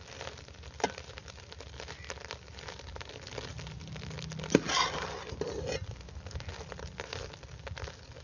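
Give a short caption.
A perforated metal spoon stirring and scraping crumbly buffalo-colostrum curds as they roast in ghee in a metal pot. There is a low sizzle of frying, with irregular scrapes of the spoon against the pot.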